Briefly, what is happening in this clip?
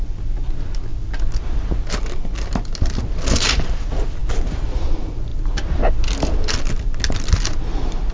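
Irregular crinkling and small clicks of diamond-painting work: plastic being handled and resin drills pressed onto the adhesive canvas.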